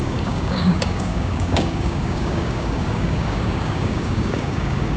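Steady rushing noise on a phone microphone, with two sharp clicks about one second and just under two seconds in as a car door is opened to get out.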